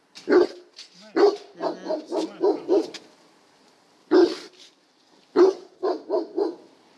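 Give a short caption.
German shepherd barking at a decoy in bite gear, in repeated volleys of quick barks with short pauses between them.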